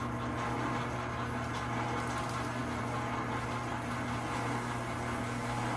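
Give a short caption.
Commercial planetary stand mixer running, its motor giving a steady hum as it mixes, with a few faint clicks.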